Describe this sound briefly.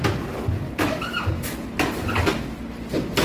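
Sliding door panels of a melamine wardrobe cabinet being moved and handled.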